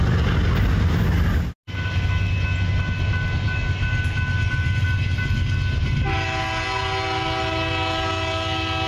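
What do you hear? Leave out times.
Diesel locomotive's multi-chime air horn sounding a long blast, a short blast and another long blast over the steady rumble of the passing train.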